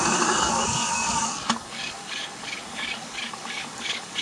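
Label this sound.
partridge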